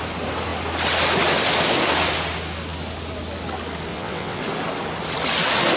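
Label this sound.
ocean waves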